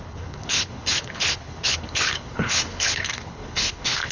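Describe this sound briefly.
Aerosol can of Rust-Oleum Engine Primer shaken.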